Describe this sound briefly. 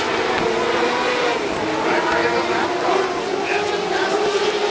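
A pack of winged sprint cars racing on a dirt oval. Several V8 engines run hard at once, their pitches overlapping and rising and falling continuously as the cars go around the track.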